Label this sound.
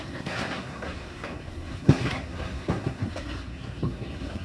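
clicks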